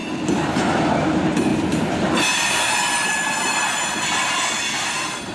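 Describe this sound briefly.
Freight cars rolling past a grade crossing: the rumble and clatter of steel wheels on the rails, with a high steady wheel squeal.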